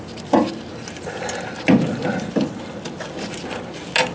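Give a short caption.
A handful of separate clinks and knocks as a bungee cord and its hook are worked through a car's front control arm beside the brake caliper: metal parts being handled and bumped.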